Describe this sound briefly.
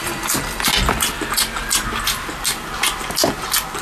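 Close-miked chewing and lip-smacking of a mouthful of meat: many irregular sharp wet clicks.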